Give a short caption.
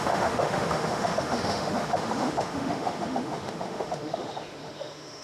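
Horse-drawn carriage moving off on a gravel road: irregular hoof clops and wheels crunching on gravel, fading as it goes away, with faint birdsong.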